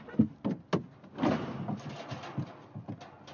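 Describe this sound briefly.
A window being slid open and someone climbing in through it.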